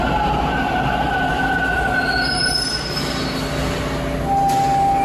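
TTC T1 subway train rolling into the station and braking to a stop: a steady rumble with held wheel and brake squeals and a few short high squeals. Near the end there is a sharp click, then a short steady squeal as it stops.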